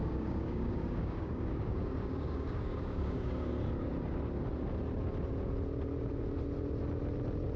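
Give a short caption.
Go-kart engine heard on board.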